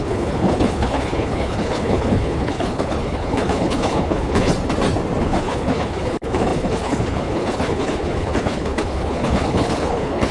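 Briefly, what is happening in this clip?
Passenger train running at speed, heard from inside the carriage: a steady rumble of wheels on the rails with scattered sharp clicks and clacks from the track.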